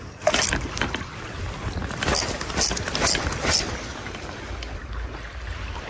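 Water lapping over a low wind rumble, with a few sharp clicks or taps: one at the start, a pair just before half a second in, and four in quick succession around the middle.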